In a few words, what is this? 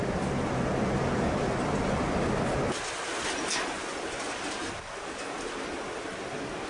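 ambience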